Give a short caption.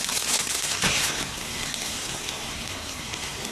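Egg and garlic toast frying on a flat-top griddle, a steady sizzle with metal spatulas scraping and tapping on the griddle plate.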